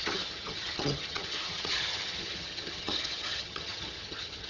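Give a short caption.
Metal ladle stirring a thick tomato-ketchup spaghetti sauce in a frying pan over a faint sizzle, with a few light clicks and scrapes of the ladle against the pan.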